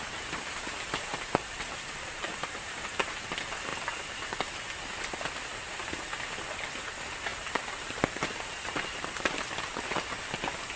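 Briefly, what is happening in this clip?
Steady rain falling.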